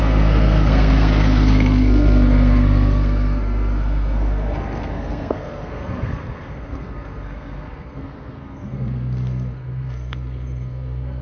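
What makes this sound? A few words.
fire engine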